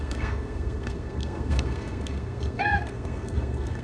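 Capuchin monkey eating cake, with faint smacking clicks of chewing, and one short high squeak about three seconds in.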